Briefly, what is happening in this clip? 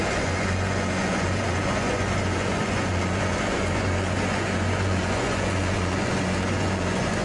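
Lockheed L-1049 Super Constellation's Wright R-3350 radial piston engines and propellers droning steadily in cruise, heard inside the aircraft.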